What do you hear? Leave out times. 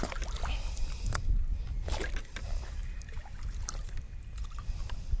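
Wind buffeting the microphone as a low rumble, with water sloshing and splashing against a kayak hull and several sharp knocks and splashes.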